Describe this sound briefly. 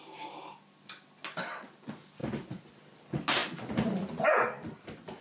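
A Weimaraner making a few short vocal sounds, with scattered clicks.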